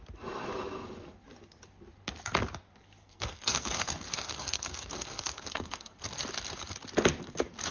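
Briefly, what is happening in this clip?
Crackling, rustling handling noise close to the microphone, with scattered clicks.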